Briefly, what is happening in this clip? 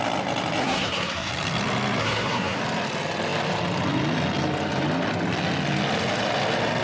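Demolition derby cars' engines revving and running throughout, over continuous arena noise.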